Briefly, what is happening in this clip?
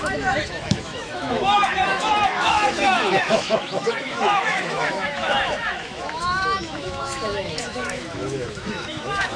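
Several voices shouting and calling out at once on an outdoor football pitch, overlapping and unclear.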